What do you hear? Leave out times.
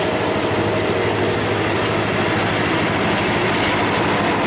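HŽ class 2062 diesel locomotive passing.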